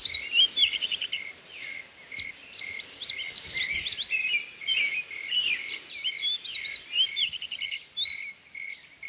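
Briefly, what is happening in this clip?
Songbirds singing in woodland: bursts of quick, high chirping songs come again and again, over an evenly repeated high pulsing chirp.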